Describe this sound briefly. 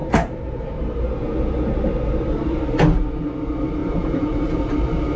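Keisei Skyliner train running, its steady rumble and hum heard from inside the small toilet compartment.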